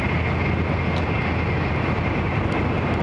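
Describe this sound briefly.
Steady in-cabin running noise of an N700 series Shinkansen at speed: a low rumble under an even rushing sound.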